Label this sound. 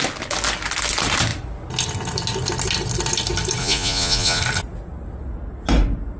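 water tap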